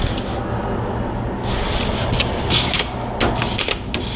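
A screwdriver working at a tight brass main jet in a small-engine carburetor: several sharp metal clicks and ticks in the second half as the blade bites and scrapes in the jet's slot. A steady low hum runs underneath.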